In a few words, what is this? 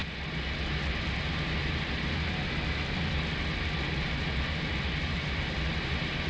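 airliner cockpit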